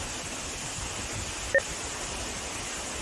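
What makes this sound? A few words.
sync beep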